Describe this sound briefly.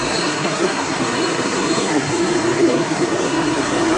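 Red double-decker diesel bus drawing up at a stop, its engine idling with a steady hum while it stands.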